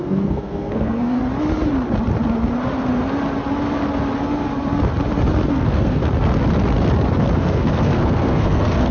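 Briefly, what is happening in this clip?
Off-road rally buggy's engine revving and accelerating.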